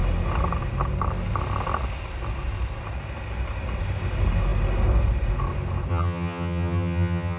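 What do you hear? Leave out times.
Rushing airflow buffeting the microphone of a camera mounted on a hang glider in flight.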